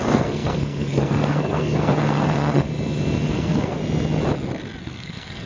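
RC plane's motor and propeller running with a steady low hum, heard over wind rushing across the onboard camera's microphone. The hum stops about three-quarters of the way through and the sound drops to wind alone.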